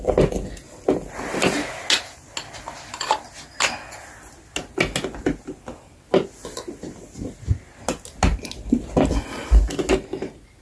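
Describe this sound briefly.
A hand screwdriver driving the screws of a plastic Ethernet and coax wall plate into its mounting bracket: scattered, irregular clicks and light knocks of metal on plastic.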